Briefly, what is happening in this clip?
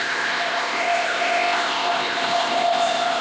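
Electric leaf blower running steadily at full speed.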